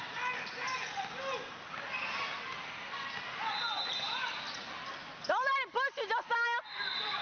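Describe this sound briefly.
Youth basketball game in a large indoor gym: a basketball dribbling on the court amid spectators and players talking and calling out, with short sneaker squeaks on the sport-court floor now and then.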